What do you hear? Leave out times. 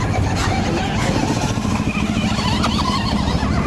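Steady motor running noise with a low hum, from a battery-powered toy RC monster truck driving over grass.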